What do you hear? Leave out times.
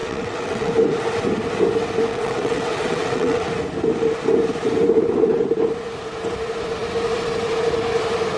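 Muddy flash-flood torrent rushing over the ground: a steady, loud rush of water with a constant hum mixed in.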